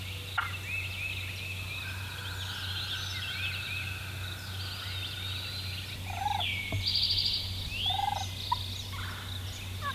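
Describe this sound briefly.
Wild turkeys calling.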